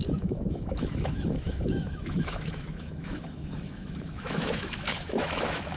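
Wind buffeting the microphone and water washing against a kayak's hull, with a louder rush of noise and a sharp knock about five seconds in.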